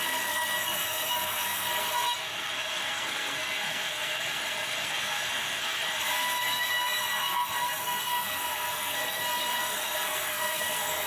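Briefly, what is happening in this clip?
Sawmill band saw cutting a log of dry, very hard bengkirai (yellow balau), a steady whine of several tones.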